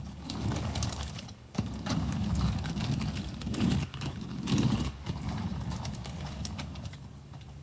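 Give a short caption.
Roller skates rolling on a hard surface: a low rumble that swells and fades with each push, with scattered clacks and knocks.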